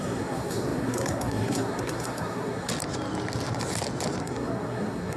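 Steady outdoor background noise with a few light clicks and knocks from the camera being handled and carried, the sharpest about three and a half seconds in.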